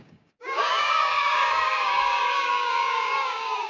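A group of children cheering together in one long shout, starting about half a second in and dying away at the end.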